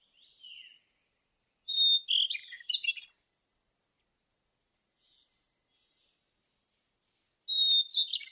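A songbird singing two phrases about six seconds apart. Each opens with a high steady whistle and breaks into a quick jumble of chirping notes. A few faint short chirps come between the phrases.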